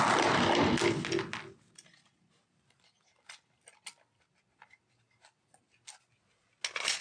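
A Glock 17 Gen 4 9 mm pistol fired in a quick string of shots, echoing in an indoor range, followed by light clicks of the pistol being handled and two sharp metallic clacks near the end.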